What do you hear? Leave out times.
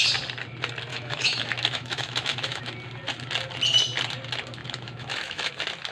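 Plastic Milo powder sachets crinkling and rustling as they are torn open and squeezed out into a bowl, with many small crackles. Birds chirp now and then in the background.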